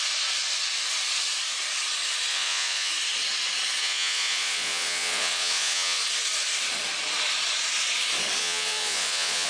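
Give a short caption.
Class 8620 steam locomotive No. 8630 blowing steam from its open cylinder drain cocks.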